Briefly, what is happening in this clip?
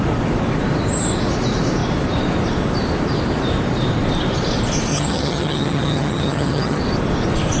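Steady wind noise over a grain field.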